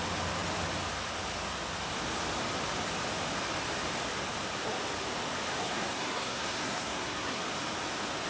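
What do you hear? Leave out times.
Steady rushing noise of an underground metro platform just after a diesel engineering train has passed.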